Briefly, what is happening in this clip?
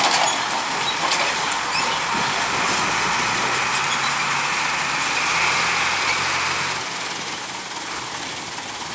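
Diesel trucks driving slowly over a railway level crossing one after another, their engines running at low speed.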